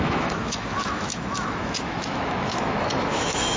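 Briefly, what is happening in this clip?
Street traffic noise with a vehicle engine humming, overlaid by scattered sharp clicks and light scraping from hands working at a concrete edge.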